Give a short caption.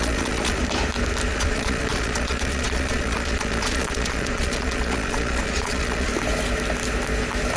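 Lop-eared rabbits chewing hay: a faint, irregular run of small crisp crunching clicks as the dry stalks are ground down, over a steady low hum.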